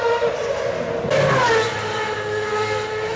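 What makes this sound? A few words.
race car engine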